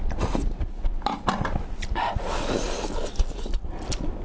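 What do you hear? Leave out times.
Saucy spicy fire noodles slurped and chewed close to the microphone: wet chewing clicks throughout.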